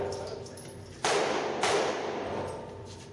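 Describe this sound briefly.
Handgun shots fired in quick strings, mostly as close pairs, each ringing with heavy echo off the range's hard walls. There is a short lull after the first two strings before the firing picks up again.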